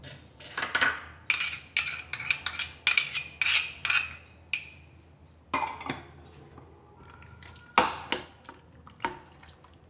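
A metal spoon clinking and scraping against a glass bowl and a stainless steel bowl as curd is scraped out and stirred into chopped chicken. There is a quick run of clinks and scrapes in the first half, then a few single knocks.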